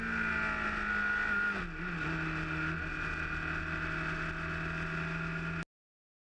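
BMW K1300S inline-four engine running at road speed, heard from a camera on its fairing, with low wind rumble on the microphone. The engine note sags slowly, drops about one and a half seconds in, then holds steady before cutting off suddenly near the end.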